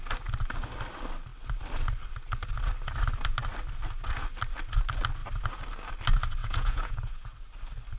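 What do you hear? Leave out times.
Santa Cruz Nomad mountain bike running down a dry, rocky dirt singletrack: tyres crunching over dirt and loose stones, with irregular clattering and rattling from the bike and a steady low wind rumble on the microphone.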